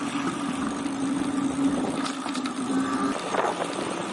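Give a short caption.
E-bike's 2000 W rear hub motor whining under power.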